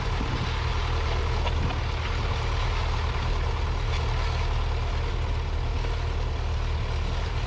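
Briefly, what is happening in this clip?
A 1958 Massey Ferguson 35's three-cylinder diesel engine running steadily under load as the tractor pulls a two-furrow mounted plough.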